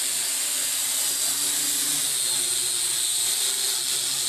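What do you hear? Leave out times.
Handheld electric sander running steadily while pressed against the wooden panels of an acacia wood cabinet, sanding the surface. It starts and cuts off abruptly.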